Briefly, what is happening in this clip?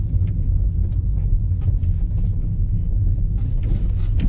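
A car driving slowly on a rough village road, heard from inside: a steady low rumble of engine and tyres.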